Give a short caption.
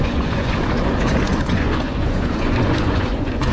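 Wind buffeting the microphone and the tyres of a full-suspension mountain bike rumbling over the trail on a fast descent, as a loud, continuous rush.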